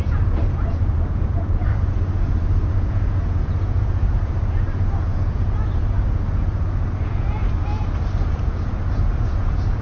Via Pasquale Besenghi, Trieste - remoteness, yard, kids
Trieste, Italy, 7 September 2013